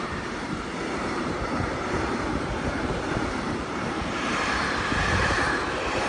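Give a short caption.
A train passing close by, its wheels clattering in a repeating rhythm as the wagons roll past.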